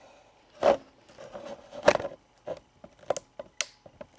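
Metal pocket watch and its chain being handled: a soft rustle, then a series of scattered sharp clicks and light knocks.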